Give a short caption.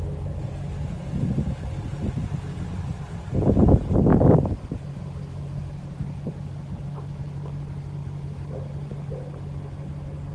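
2015 Ram 1500 pickup's engine idling steadily.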